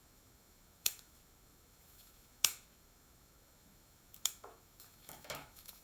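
Floral snips cutting stems: three sharp, separate snips about a second and a half apart, then a softer scrunch of handled foliage near the end.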